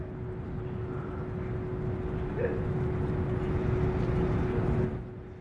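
A steady rushing background noise with a faint steady hum in it, fading away shortly before the end.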